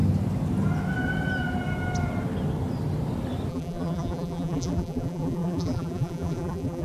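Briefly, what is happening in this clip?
Outdoor background.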